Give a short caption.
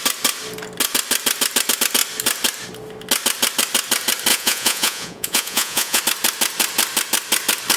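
Tokyo Marui Glock 17 gas blowback airsoft pistol with a UAC ultra-lightweight blowback unit dry-firing, with no BBs, in three long strings of rapid, evenly spaced gas pops and slide clacks. The slide is not fully cycling, which the owner puts down to the magazine running out of gas, though it could be light striking.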